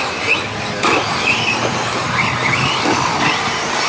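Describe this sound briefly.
Electric 1/10-scale short-course RC trucks, among them a Losi SCTe with a Castle Mamba Monster Pro controller and 3800kv brushless motor, running on a dirt track. Their motors whine up and down in pitch with the throttle.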